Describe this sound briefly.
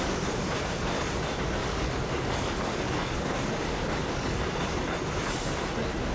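R62A subway train running on elevated track: a steady loud rumble of steel wheels on rail with a clickety-clack over the rail joints.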